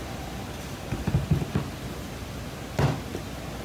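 Clear acrylic stamp block being inked, a few soft taps on the ink pad, then set down on the card strip with one sharp clack about three seconds in.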